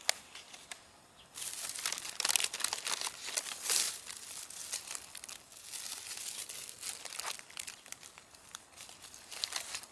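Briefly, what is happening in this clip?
Plastic takeaway bag and paper food wrappers crinkling and rustling as a hamburger and fries are unpacked by hand.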